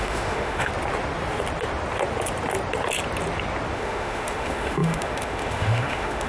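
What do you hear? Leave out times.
Harsh, repeated bird calls, typical of a crow cawing, over a steady background hiss in a pine forest.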